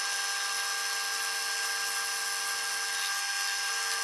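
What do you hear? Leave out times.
Milling machine spindle turning a cup grinding stone over the face of a metal workpiece: a steady whine with a high grinding hiss.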